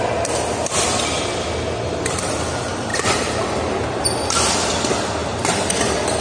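Badminton rally in a large hall: rackets striking the shuttlecock back and forth, a sharp hit every second or so, over a steady low hum.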